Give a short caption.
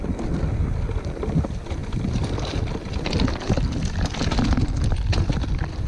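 Mountain bike riding over a rough trail onto loose rocks: tyres crunching and clattering over the stones, the bike rattling with many sharp knocks, over a steady low rumble of wind on the microphone.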